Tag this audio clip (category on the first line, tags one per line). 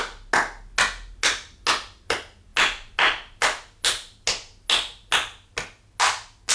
Sound effects > Human sounds and actions
Applaud
Applauding
Applause
AV2
clap
clapping
FR-AV2
individual
indoor
NT5
person
Rode
solo
Solo-crowd
Tascam
XY